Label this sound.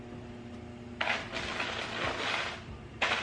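glass in sugar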